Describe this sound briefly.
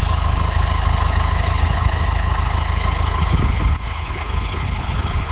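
International 845 XL tractor's four-cylinder diesel engine running steadily.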